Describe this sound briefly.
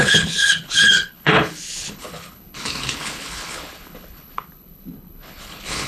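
Wooden boards being handled and worked: a busy, irregular run of knocks, clicks and scraping.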